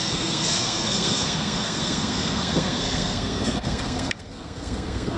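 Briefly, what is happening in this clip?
Large multi-engine airplane flying low overhead.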